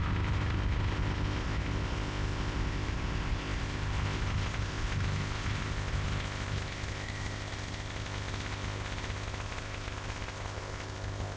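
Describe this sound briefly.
Tractor engines running as a procession of tractors drives slowly past, a steady engine sound with a strong low rumble.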